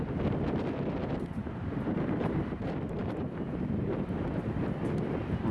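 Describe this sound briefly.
Wind buffeting the camera microphone: a loud, steady rumbling noise that flutters with the gusts.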